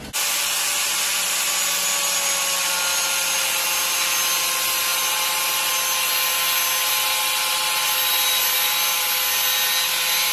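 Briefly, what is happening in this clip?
Small corded angle grinder with a cutting disc running and cutting through a soft plastic honeycomb mesh grille sheet: a steady high motor whine with the hiss of the disc in the plastic.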